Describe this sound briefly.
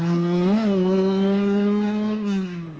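A racing Peugeot hatchback's engine revs hard and drops back again and again as the car brakes and accelerates through tight cone chicanes. There are short, sharp blips of the throttle between the runs of acceleration.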